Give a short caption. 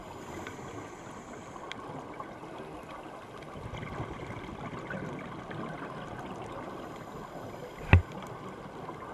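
Underwater sound picked up on a diver's camera: a steady gurgling wash of scuba exhaust bubbles.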